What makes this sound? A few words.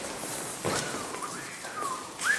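whistling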